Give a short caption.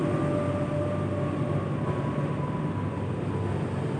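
Steady low rumbling hum of background noise, with a faint steady whine over it.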